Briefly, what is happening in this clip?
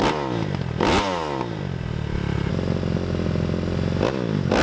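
Kawasaki KX250F four-stroke single-cylinder dirt bike engine through an FMF Factory 4.1 RCT slip-on exhaust. First it is ridden about, the pitch sweeping up and down.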